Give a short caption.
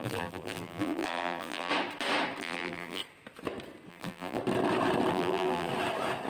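Fingers rubbing and squeezing an inflated latex balloon.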